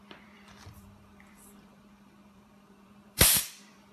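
Pneumatic staple gun firing once about three and a half seconds in, a sharp crack with a short hiss trailing off, as it drives a staple through the convertible top's rear-window material. A few faint handling clicks come before it.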